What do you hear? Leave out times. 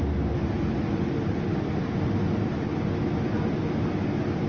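Cabin sound of a Gillig hybrid transit bus under way: the Cummins ISB6.7 diesel and Allison hybrid drive running with road noise, a steady low rumble.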